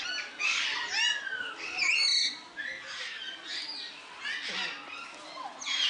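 Many birds calling at once, with overlapping squawks and chirps; the loudest is a shrill call about two seconds in.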